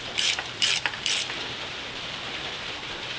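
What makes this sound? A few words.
ratchet wrench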